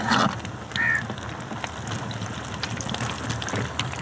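Pakoras deep-frying in hot ghee in an iron karahi: a steady sizzle with fine crackling. A short high call cuts in about a second in.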